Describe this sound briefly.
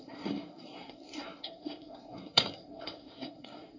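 Close-up eating sounds: chewing and crunching on a kerupuk cracker.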